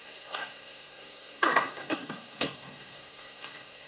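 A steady sizzling hiss from a pan on the stove, broken by a few sharp knocks and clatters of kitchen utensils and pots. The loudest clatters come in a quick cluster about one and a half to two and a half seconds in.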